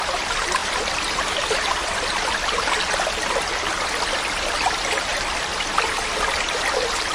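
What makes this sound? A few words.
noise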